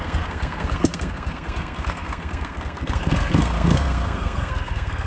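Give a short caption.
2008 Ural Tourist's air-cooled flat-twin engine just started on its carburetors without the enricheners while still a little cool, idling with even pulses.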